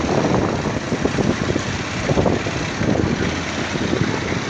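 Motorbike engine running while riding along a street, with wind rumbling on the microphone.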